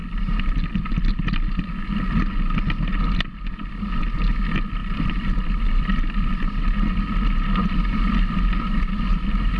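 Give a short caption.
A vehicle's engine running steadily under load, heard from on board with heavy wind rumble on the microphone.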